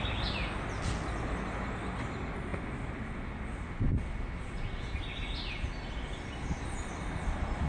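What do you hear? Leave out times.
City street traffic noise, a steady low rumble of passing vehicles.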